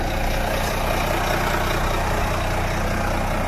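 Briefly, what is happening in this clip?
Renault T 460 truck's 11-litre six-cylinder diesel idling steadily.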